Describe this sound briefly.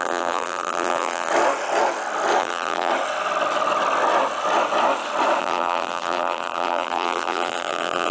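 An engine running steadily at idle.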